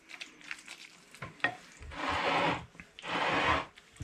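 Cooked rice being scooped from a pan with a serving spoon and tipped into a tagine: a few light taps, then two scraping, rustling scoops of under a second each, about two and three seconds in.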